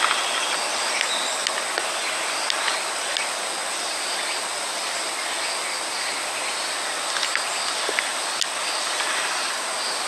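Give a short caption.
Outdoor insect ambience: a steady high-pitched insect whine with a fainter pulsing insect call beneath it, broken by about fifteen short, sharp clicks at irregular intervals.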